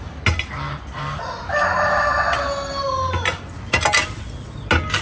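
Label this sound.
fire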